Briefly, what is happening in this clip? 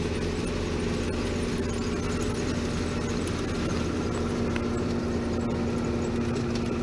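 Grape harvester's engine and machinery running steadily at working speed, a loud, even hum with a constant low tone.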